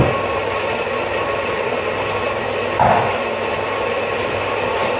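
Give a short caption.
Small kitchen robot running steadily as it mixes fritter batter on its own, with two sharp knocks.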